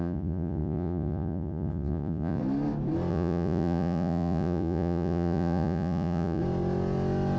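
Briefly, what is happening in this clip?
E85-tuned, full-bolt-on 6th-gen 1LE's engine heard from inside the cabin, running steadily.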